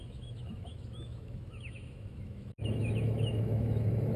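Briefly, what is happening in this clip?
Small birds chirping in quick short notes over a steady low hum.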